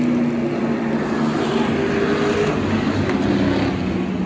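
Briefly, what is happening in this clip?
V8 SuperUtes race utes accelerating past in a pack, their V8 engines running loud and steady. The engine note climbs and breaks off at each upshift, over and over.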